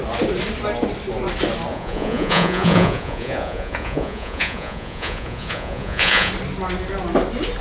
venloer str. - postbank
postal bank in the former 4711 / eau de cologne building. friday evening, closing time, still busy, and people are very kind.
Cologne, Germany, 18 September 2009